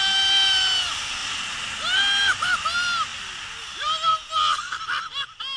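A man's high-pitched, drawn-out yells of excitement, several long held calls and then quicker wavering ones, over steady wind hiss on the microphone.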